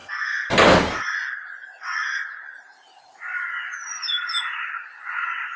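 A metal security gate shuts with a single loud bang about half a second in, followed by faint bird chirping in the background.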